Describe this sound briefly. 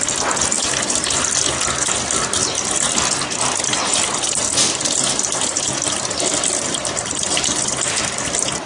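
Tap water pouring into a small metal pot standing in a stainless steel sink, splashing in the full pot.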